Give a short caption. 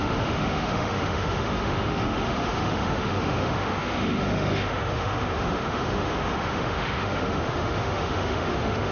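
Arctic Cat ATV riding along a gravel trail at cruising speed: a steady engine drone with a thin steady whine over it, mixed with wind and tyre noise.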